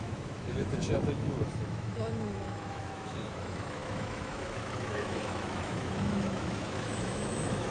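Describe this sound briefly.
City traffic and a bus engine running, heard from the upper deck of a sightseeing bus, with wind buffeting the microphone.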